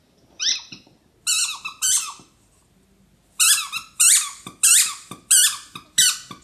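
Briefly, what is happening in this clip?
A dog chewing a squeaky tennis-ball toy, making it squeak.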